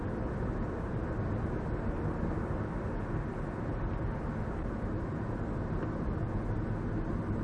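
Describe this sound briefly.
Steady road and engine noise of a car driving at speed, heard from inside the cabin: an even, low rumble of tyres and engine.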